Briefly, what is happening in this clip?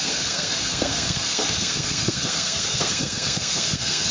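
Carriage of a steam-hauled heritage passenger train running along the line: a steady rumble and rush of the train, with irregular clicks of the wheels over the rail joints.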